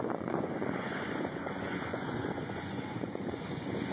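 Sport quad ATV engine idling close by, a steady rough running noise.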